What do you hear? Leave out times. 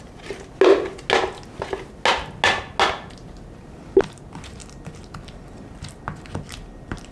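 Scattered clicks, knocks and light rustling of plastic kitchen containers being handled: a plastic ice-cube tray of minced garlic is pressed into its case and a lid is fitted onto it. There are quiet stretches between the bursts of handling.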